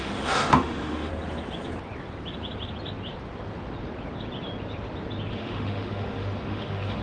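A swelling whoosh that ends in a short sharp knock about half a second in, over a steady hiss and low hum, with faint high chirps scattered through the middle.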